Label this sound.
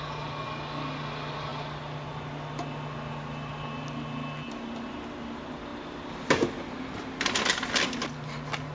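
darkroom equipment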